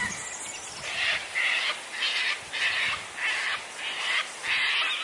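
A bird giving a run of about seven harsh, rasping calls, roughly two a second. Other birdsong warbles faintly at the start.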